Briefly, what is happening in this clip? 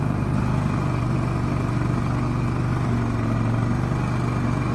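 Off-road vehicle's engine running steadily at a constant low speed as it drives along a forest trail, with no revving.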